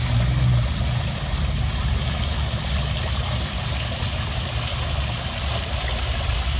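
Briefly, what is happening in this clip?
Two-tier plaza fountain's water falling and splashing steadily into its basin. A low rumble runs underneath.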